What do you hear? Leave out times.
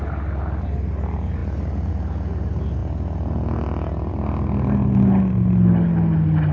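Racing warbirds with Allison and Merlin V-12 piston engines flying past one after another. A steady low engine drone first.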